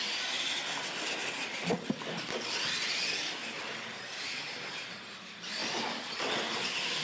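Two retro R/C monster trucks racing: motors whining as they rise and fall in pitch, with tyres running on the concrete floor. Two sharp knocks come about one and a half seconds in.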